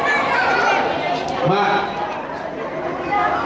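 A seated crowd of many voices chattering at once in a large hall, with a man's voice on a microphone speaking a single word about one and a half seconds in and again near the end.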